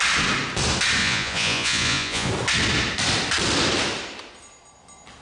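A real katana whooshing through the air in a rapid run of swings, about two a second, stopping about three and a half seconds in, with thuds of the swordsman's feet on a wooden floor.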